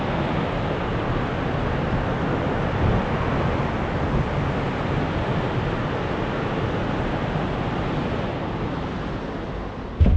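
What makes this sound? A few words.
rain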